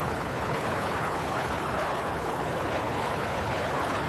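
Steady rush of wind over the microphone and road noise from riding in an open vehicle at speed, with a low engine drone underneath.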